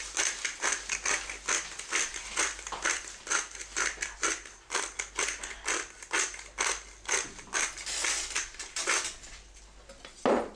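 Hand pepper mill grinding peppercorns in quick repeated twists, about three crunches a second. A single sharp knock comes near the end.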